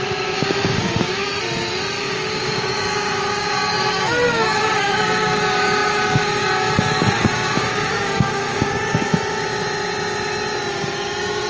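Flitt foldable selfie quadcopter's small motors and propellers whirring in flight: a steady multi-toned whine that wavers, dips in pitch and recovers about four seconds in as the throttle changes. A few light ticks come in the middle.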